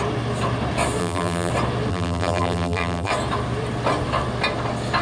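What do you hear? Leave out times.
Engine of a DEW 2000 water well drilling rig running with a steady low hum.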